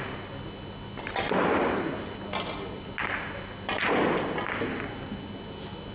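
Hard clacks and knocks of billiard balls and cues: about seven sharp strikes, each ringing briefly, the loudest about a second in.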